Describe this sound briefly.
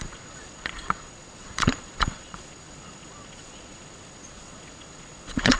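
Sharp knocks and rattles of a mountain bike jolting over bumps on a dirt singletrack descent, about ten in all.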